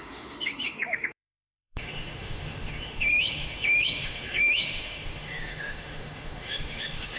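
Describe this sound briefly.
Wild birds chirping and calling.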